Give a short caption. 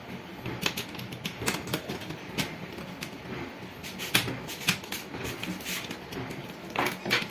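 Irregular clicks, taps and knocks of hands handling the metal chassis and parts of an opened computer.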